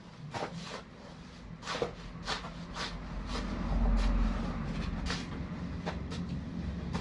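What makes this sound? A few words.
shovel, engine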